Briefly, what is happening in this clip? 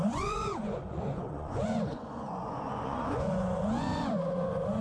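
Electric motor whine from the radio-controlled aircraft carrying the camera, heard on board.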